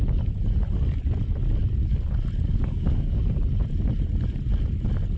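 Wind buffeting the microphone on an open boat at sea, a loud steady low rumble, with a few faint irregular ticks over it.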